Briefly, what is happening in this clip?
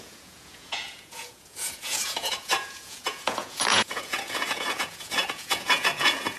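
Sheet-metal and steel parts of a vintage Northwestern Model 60 vending machine rattling and scraping as they are taken apart by hand.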